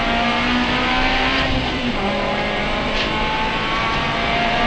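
Honda Civic Type-R FN2's four-cylinder engine pulling hard down a straight, heard from inside the rally car's cabin with road noise underneath. Its pitch drops a step about two seconds in as it shifts up, then climbs slowly again.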